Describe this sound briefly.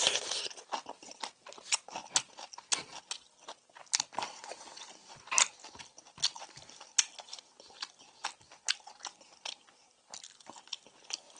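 Close-miked mukbang eating: a man biting, chewing and smacking on braised pork eaten by hand, with a string of wet clicks and lip smacks.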